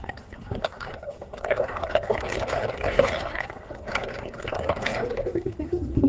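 Underwater rushing and bubbling of churned water, picked up by the diver's camera as a speared brown meagre struggles on the spear line. A low, rapidly pulsing sound falling in pitch comes in near the end.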